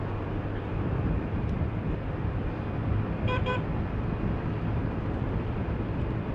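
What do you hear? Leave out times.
Motor scooter riding along, its engine and the wind making a steady rumble.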